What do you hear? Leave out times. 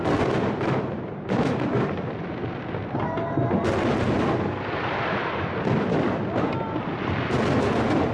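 Aerial fireworks shells bursting in quick succession.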